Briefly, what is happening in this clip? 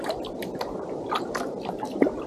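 Water gurgling and lapping against a kayak hull while it is paddled, with many small irregular splashes and drips.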